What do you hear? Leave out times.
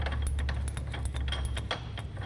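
Inner adjusting nut of a Stemco double-nut wheel end being turned off the axle spindle by hand: a long run of faint metallic clicks and clinks, over a low steady hum.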